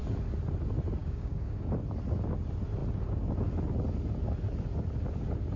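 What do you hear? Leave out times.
Car ferry under way on open sea: a steady low engine drone with a faint hum held at one pitch, water rushing past the hull, and wind buffeting the microphone in gusts.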